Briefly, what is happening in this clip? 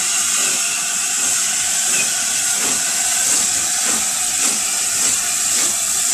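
LNER A4 steam locomotive 4464 Bittern passing and pulling away with its train, giving a loud, steady hiss of steam.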